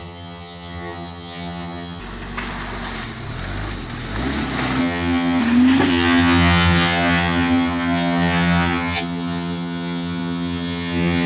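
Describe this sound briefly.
Suzuki Samurai's engine revving up and down hard in repeated bursts as it drives off-road through mud.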